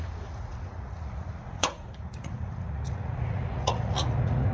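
Knife and fork clicking against plates as steak is cut: a few sharp clicks a second or two apart, over a low rumble that grows louder in the second half.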